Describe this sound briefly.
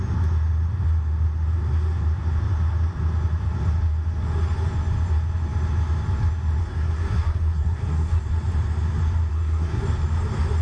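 Car driving along a highway, heard from inside the cabin: a steady low engine drone under even tyre and road noise.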